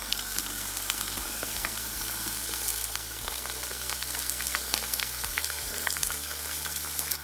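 Puff-pastry apple pie deep-frying in hot vegetable oil: a dense, steady crackle of many small bubbling pops.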